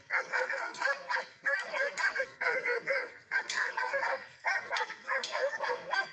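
Bakarwal dog whining and yipping in a fast string of short, high, rising-and-falling calls, broken by a few brief pauses.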